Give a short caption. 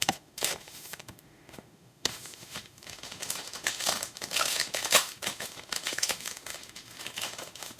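Trading cards being handled with scattered light clicks and flicks.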